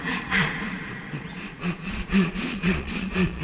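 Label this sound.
breathing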